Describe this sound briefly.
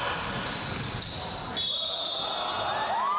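Basketball game on a hardwood court in a large echoing sports hall.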